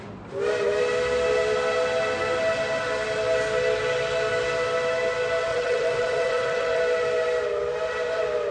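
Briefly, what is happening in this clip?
Steam locomotive No. 12's chime whistle blowing one long, loud chord of several tones.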